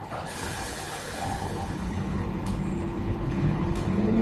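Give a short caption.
Waterloo & City line tube train, 1992 stock, setting off.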